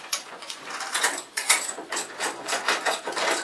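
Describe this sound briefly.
Hand socket ratchet clicking in quick runs with short pauses, tightening the nuts on the bolts that join the sections of a garage door opener's rail.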